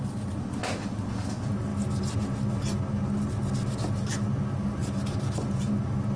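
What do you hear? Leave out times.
Restaurant kitchen ambience: a steady low mechanical hum with a hissing wash over it, broken by a few sharp clinks.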